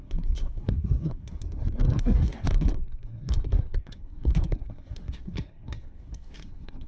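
A wooden stick shipping frame knocking and rattling, with the newspaper wrapping inside it crackling, as a cat tugs at the rope that ties it. The knocks and scrapes come irregularly, busiest about two to three seconds in.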